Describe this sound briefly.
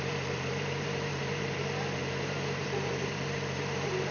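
Steady mechanical hum of machinery running at an even pitch, a low engine-like drone with no change in speed.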